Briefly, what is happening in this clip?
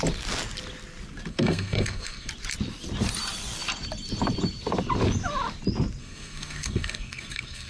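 Irregular knocks and clicks of fishing gear being handled in a kayak, over a low steady rumble.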